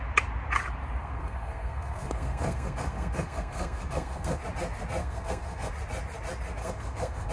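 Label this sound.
hand saw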